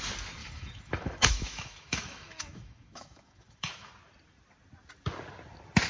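Shotgun shots at sporting clays: two sharp reports about a second and a half apart near the start, a pair on a clay target, followed by several fainter shots.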